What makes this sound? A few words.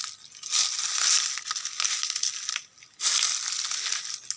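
footsteps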